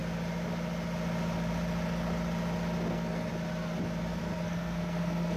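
An engine running steadily at a constant pitch, without revving.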